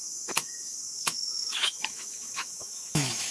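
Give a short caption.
Insects chirring steadily at a high pitch.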